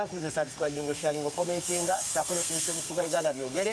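A man talking steadily, with a high hiss joining in under his voice from about halfway through.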